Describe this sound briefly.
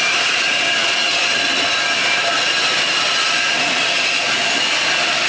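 Loaded freight train wagons rolling past, their steel wheels grinding and squealing against the rails in a steady screech with several held high tones.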